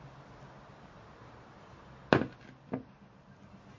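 A glass of beer set down on a table: one sharp knock about two seconds in, then a lighter knock half a second later, over a faint steady hum.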